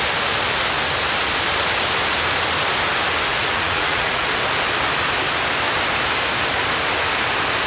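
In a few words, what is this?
noise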